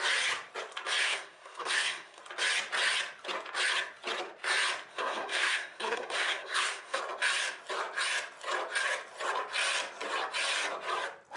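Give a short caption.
Hand scraper drawn over a wooden desk top in repeated strokes, peeling off an old, thin lacquer finish.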